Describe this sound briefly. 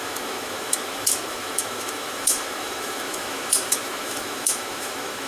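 A plastic ballpoint pen clicked by hand: about seven sharp, high clicks at uneven intervals, some in quick pairs like a push button pressed and let go.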